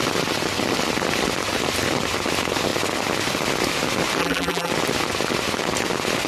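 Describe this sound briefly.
Heavy monsoon rain pouring down steadily, a dense hiss of drops on the ground and leaves.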